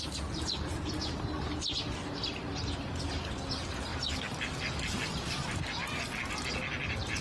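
Small birds chirping, a busy run of short, high chirps one after another over a steady low background rumble.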